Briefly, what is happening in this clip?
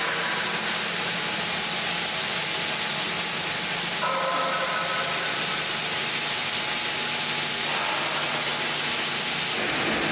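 Fiber laser cutter slicing through 20 mm carbon steel plate.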